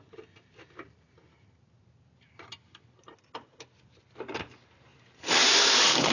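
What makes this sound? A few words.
electric ratchet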